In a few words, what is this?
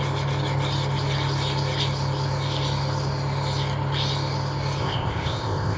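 lathe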